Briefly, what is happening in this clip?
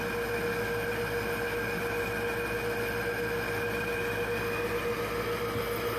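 Aquarium filter running.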